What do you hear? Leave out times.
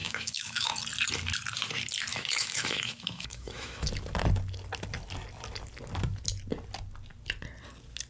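Close-miked crunching and chewing of Kyochon Honey Combo fried chicken, the crisp glazed coating crackling with each bite and chew.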